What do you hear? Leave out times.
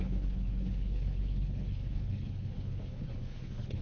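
A touch-free automatic car wash heard from inside the car.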